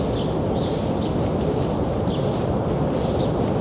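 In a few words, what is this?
ambience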